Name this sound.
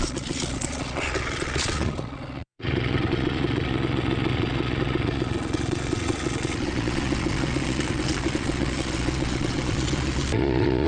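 ATV engine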